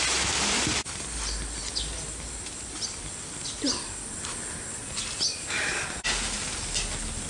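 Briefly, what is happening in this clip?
Outdoor garden ambience: a steady high insect drone, with rustling and light footsteps on grass.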